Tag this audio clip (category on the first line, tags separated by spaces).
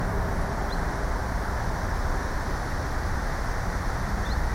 Soundscapes > Nature
alice-holt-forest phenological-recording raspberry-pi meadow natural-soundscape soundscape nature field-recording